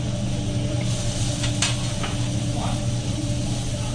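Meat and vegetables sizzling on a steel teppanyaki griddle, with a few sharp clicks of the chef's metal spatula against the plate. A steady low hum runs underneath.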